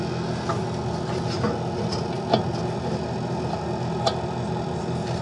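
A few sparse metal clicks and taps from hand tools and parts on a snowblower's auger gearbox housing, the loudest about two seconds in, over a steady low hum.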